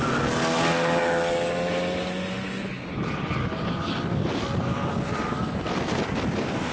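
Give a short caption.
Opel Astra GSI rally car driven hard through corners, its engine revving up and falling back through gear changes, with tyres squealing in the bends.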